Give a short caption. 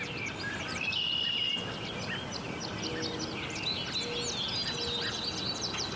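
Wild songbirds singing over steady outdoor background noise, with several bursts of rapid high trills and chirps.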